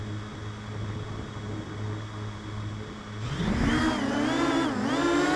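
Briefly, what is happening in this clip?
Electric motors and propellers of a Robocat quadcopter, heard through its own onboard camera.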